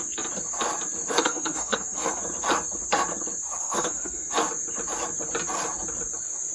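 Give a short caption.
Green propane cylinder being screwed by hand onto a Coleman camp stove's regulator: irregular clicks and scraping rasps of metal threads and fittings, in several clusters. A steady high insect drone, like crickets, sounds underneath.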